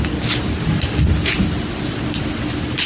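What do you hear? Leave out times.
Flint-and-steel fire starter struck over and over.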